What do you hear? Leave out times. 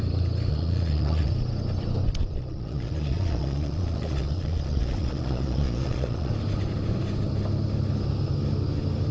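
Off-road buggy engine running under way.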